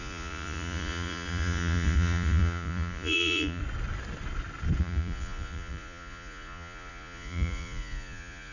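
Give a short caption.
Royal Enfield Continental GT 650 being ridden.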